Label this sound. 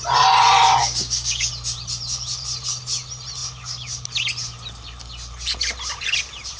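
budgerigar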